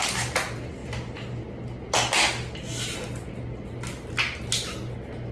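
Ceiling fan running with a low hum that pulses about three times a second, under irregular clattering knocks from a plastic bottle caught in the spinning fan; the loudest knocks are a pair about two seconds in.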